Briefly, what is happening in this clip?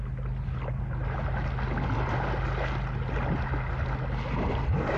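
Asian elephants swimming in a pond: water splashing and sloshing around them.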